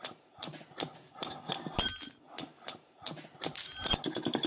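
Typewriter keys striking one at a time, about three a second. The bell dings about two seconds in and again near four seconds, each with a low thud. Near the end the keystrokes speed up into rapid typing.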